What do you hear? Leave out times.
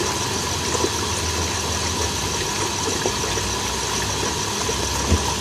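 Steady hum of an aquaponics pond's water pump with water running and bubbling, with a couple of faint clicks.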